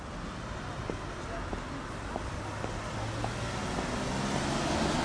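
Footsteps on stone steps, then a car driving through the intersection, its engine and tyre noise growing louder over the last few seconds.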